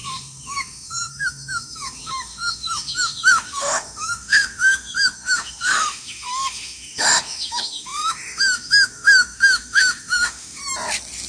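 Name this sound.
puppy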